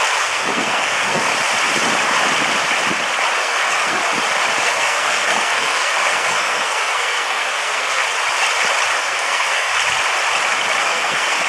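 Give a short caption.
Fast-flowing stream rushing over rocks: a steady, even water noise.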